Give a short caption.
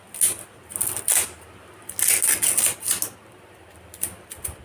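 Papery red-onion skin being peeled and picked off with a small kitchen knife and fingers: scattered light clicks and crackles.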